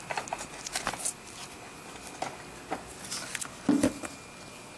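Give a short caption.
Irregular metallic clicks and small knocks as the battery hold-down bolt is screwed back in and tools are handled in the engine bay.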